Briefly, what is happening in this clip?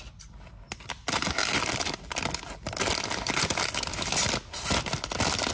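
A few separate sharp clicks.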